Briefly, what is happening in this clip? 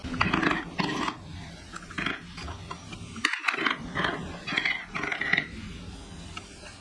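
Wood being carved with a carving tool: an irregular, rough noise that surges and drops, with scattered sharp clicks.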